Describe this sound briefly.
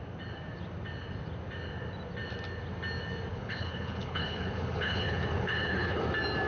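MARC diesel-hauled commuter train of bilevel coaches approaching and passing.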